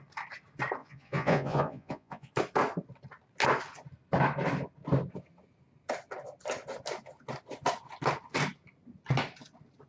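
Irregular crinkling and tearing of plastic and cardboard packaging in short, uneven bursts as a card box is unwrapped and opened.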